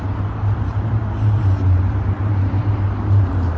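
A vehicle engine running close by: a loud, steady low rumble that swells in the middle and eases off near the end.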